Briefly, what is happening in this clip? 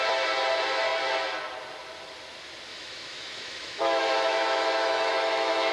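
Horn of a CSX GE Dash 8-40CW diesel locomotive sounding the grade-crossing signal.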